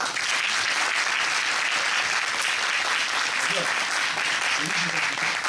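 Audience applauding: the clapping starts suddenly right at the beginning and runs on steadily, easing a little near the end.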